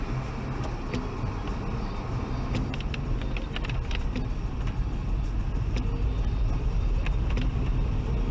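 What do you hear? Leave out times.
Steady in-cabin road noise from a Toyota Aygo driving on a wet road: a continuous low engine and tyre rumble, with a few scattered light ticks.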